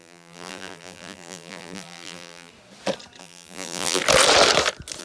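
Small plastic clicks as a Lego spinning top is handled and fitted together, then a loud rustling, rubbing noise about four seconds in from the phone being handled and moved, and a shorter one near the end.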